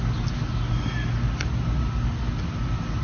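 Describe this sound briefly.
Outdoor ambience: a steady, high-pitched insect drone over a faint low rumble, with a couple of brief bird chirps and a few faint clicks.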